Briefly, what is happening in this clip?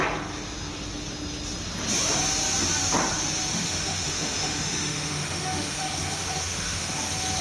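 EastField HHPC-1500HD foam convoluting machine running: a steady motor hum with several held tones under a loud high hiss.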